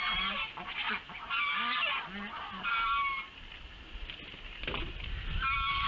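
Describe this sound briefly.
A flock of white domestic geese honking loudly.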